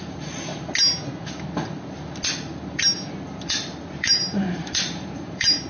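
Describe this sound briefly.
Chrome Zippo lighter's hinged lid flicked open and snapped shut several times: about eight sharp metallic clicks, each with a short high ring, the last one fainter.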